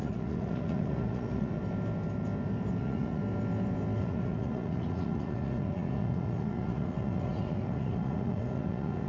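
Airbus A330 cabin noise during the climb after takeoff: the engines give a constant rumble with several steady tones running through it.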